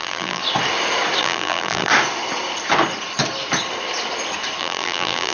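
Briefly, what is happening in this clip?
Knocks and clunks of a red jerry can being handled at a car's open boot and rear deck over quiet outdoor background.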